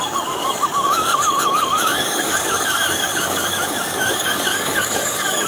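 Electric motor of an RC rock crawler whining, its pitch wavering rapidly up and down and stepping a little higher about two seconds in, as the throttle is worked to creep the truck up a loose dirt slope.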